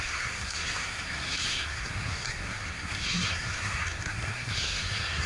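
Kayak paddle strokes splashing into the water about every second and a half over the steady rush of a river rapid, with a low wind rumble on the microphone.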